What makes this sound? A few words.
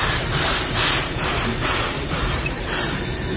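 steam locomotive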